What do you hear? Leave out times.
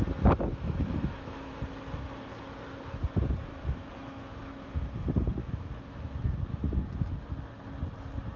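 DAF XF tractor unit's Paccar 510 hp diesel engine idling steadily, with irregular gusts of wind buffeting the microphone.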